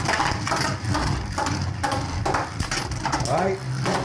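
Two Beyblade Burst spinning tops whirring on a plastic stadium floor and clashing, with a rapid, irregular clatter of small hard clicks as they strike each other and the stadium wall.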